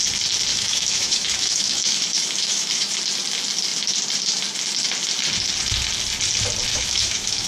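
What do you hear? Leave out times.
Breaded fish fingers frying in oil in a pan: a steady sizzling crackle.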